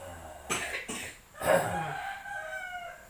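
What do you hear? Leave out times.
A man coughing.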